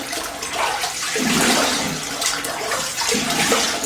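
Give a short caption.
Bathroom tap running into a sink while rinsing during a wet shave.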